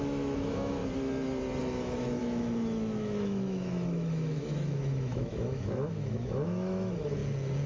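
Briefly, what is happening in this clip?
Kawasaki ZX-25R's 250 cc inline-four engine heard from on the bike.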